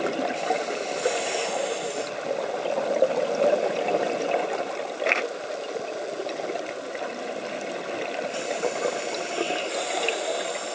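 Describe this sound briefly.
Underwater recording: a steady low rush of water.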